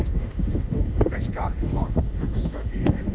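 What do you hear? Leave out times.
Wind buffeting the microphone on a boat at sea: a loud, uneven low rumble that surges and eases in gusts.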